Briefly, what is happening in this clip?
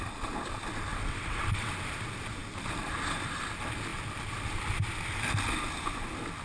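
Snowboard sliding over groomed snow.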